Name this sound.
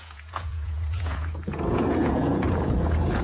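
footsteps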